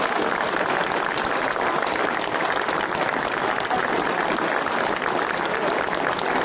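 Audience applauding, a dense, steady clapping from a large seated crowd.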